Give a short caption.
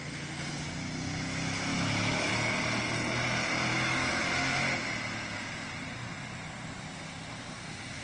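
1973 Oldsmobile Cutlass street stock with a 355 small-block V8 lapping the track at speed. The engine grows louder and fades again as the car circles.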